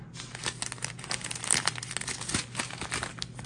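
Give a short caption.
Pink plastic-and-foil zip pouches of diamond painting drills crinkling as they are handled and shuffled in the hands, with many small irregular crackles.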